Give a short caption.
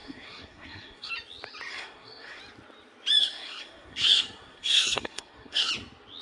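Indian ringneck parakeet calling in quick runs of short, shrill squawks, with a couple of brief pauses.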